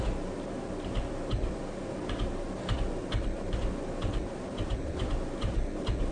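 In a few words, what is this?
clicks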